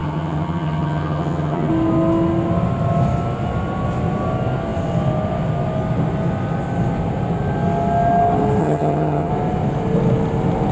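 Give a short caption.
Interior sound of a DB Class 442 (Bombardier Talent 2) electric multiple unit accelerating.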